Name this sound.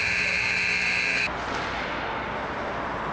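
buzzer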